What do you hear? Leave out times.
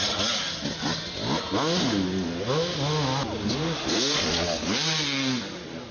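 Enduro motorcycle engines revving, the throttle blipped up and down again and again.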